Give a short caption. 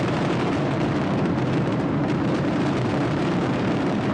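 A dense fireworks barrage going off without pause, its many bangs and crackles merging into one steady, loud rumble.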